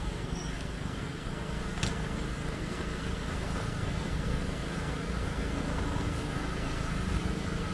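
Steady low rumble with a faint held hum, and a brief sharp click about one and a half seconds in.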